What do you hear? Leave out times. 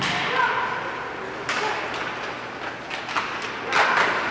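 Ice hockey play in a rink: sharp clacks of sticks on the puck and on each other.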